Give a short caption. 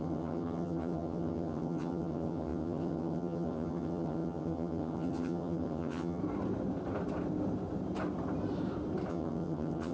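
Hoover VHV680C vented tumble dryer running with a load of mixed fabrics: a steady motor and drum hum, with irregular light clicks and knocks as the load tumbles in the drum.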